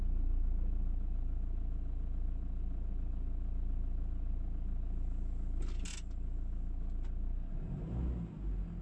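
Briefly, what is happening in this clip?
Inside the cab of a Ford Transit 2.4 TDCi diesel van while driving: steady low engine and road rumble, which the driver, listening for a fault after smelling diesel, finds all right.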